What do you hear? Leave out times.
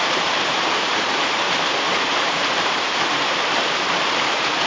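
Small waterfall splashing into a rocky stream pool.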